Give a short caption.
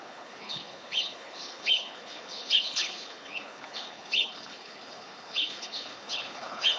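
Small songbirds chirping.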